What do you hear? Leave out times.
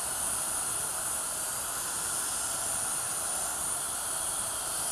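Die grinder spinning a Scotch-Brite pad against the seal bore of a cutter pump's back plate, running steadily with a high hiss as it cleans built-up deposits off the bore before a new mechanical seal goes in.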